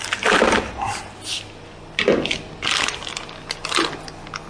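Clear plastic piping bag crinkling and a spatula scraping thick fruit paste from a stainless-steel food-processor bowl into the bag, in a few short, irregular rustles and scrapes.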